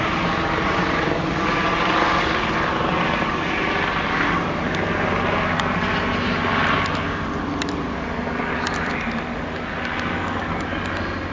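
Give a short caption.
Class 66 diesel-electric locomotive's two-stroke EMD V12 engine running as the locomotive approaches slowly, a steady droning note whose pitch shifts slightly as it works.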